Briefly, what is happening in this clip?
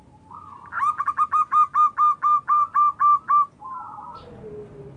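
Zebra dove (perkutut) cooing: a few short, loud single coos.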